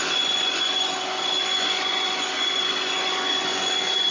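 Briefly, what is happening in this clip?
Black & Decker CHV1410L 16-volt cordless hand vacuum running steadily with a high, even whine, powered by a replacement lithium-ion battery pack of four 18650 cells in series; suction as good as new.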